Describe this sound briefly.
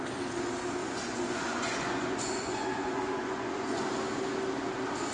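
Steady mechanical drone with a constant low hum, broken by a few light clicks and knocks.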